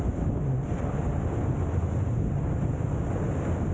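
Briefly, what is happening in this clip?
Wind buffeting the microphone over the steady drone of a rigid inflatable boat's outboard motor at speed, with the rush of water from the hull and wake.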